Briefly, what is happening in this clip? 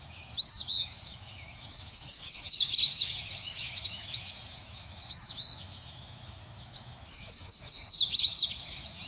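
Songbird singing.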